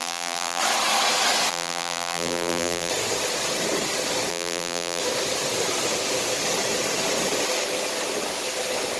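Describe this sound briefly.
High-pressure washer spraying a car with a loud, steady hiss.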